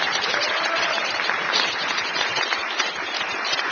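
A banquet audience applauding, many hands clapping at once in a dense, steady patter.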